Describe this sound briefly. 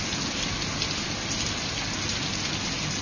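Heavy tropical rain falling, a steady hiss of water.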